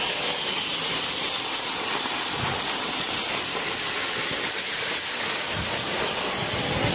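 A loud, steady hiss with no breaks, strongest in the high range.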